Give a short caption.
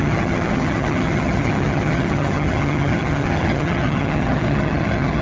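Mahindra Arjun Novo 605 DI tractor's diesel engine running steadily while driving a tractor-mounted Balkar combine harvester cutting paddy.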